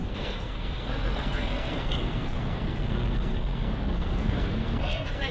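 Heavy road traffic with a container truck driving past close by: a loud, steady low engine and tyre noise.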